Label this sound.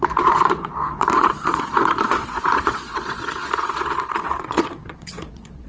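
cup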